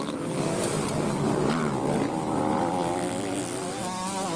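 Racing motorcycle engines revving on a grass track, their pitch rising and falling as the bikes accelerate.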